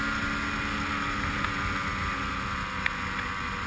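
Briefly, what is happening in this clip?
Ski-Doo snowmobile engine running at trail speed, its pitch easing off and climbing back a few times with the throttle, heard from on board with scattered sharp clicks.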